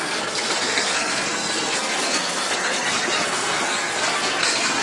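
Floodwater rushing through a street: a steady, even rush of fast-moving water.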